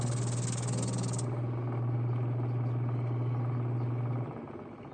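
Shop-built 32-inch drum sander running with a steady motor hum. For the first second and a half there is also the hiss of its sandpaper drum working a curved Baltic birch plywood piece fed across it. The hum cuts off suddenly about four and a half seconds in.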